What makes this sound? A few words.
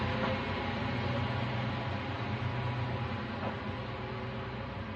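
diesel railcar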